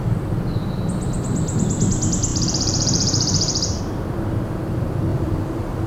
Le paysage sonore en sortant de la grotte de Banges, un pouillot siffleur en solo, grand corbeau, un peu de vent dans les feuillages et les bruits de la route des Bauges.
France métropolitaine, France, 9 June, 18:00